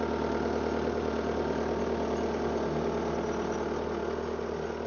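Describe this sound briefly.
Takeuchi skid steer's diesel engine running steadily as the loader lifts a grapple bucket out of a pickup bed.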